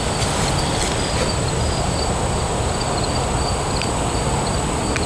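Insects chirping in a steady, evenly repeating high-pitched pattern over a low outdoor hum, with two faint clicks near the end.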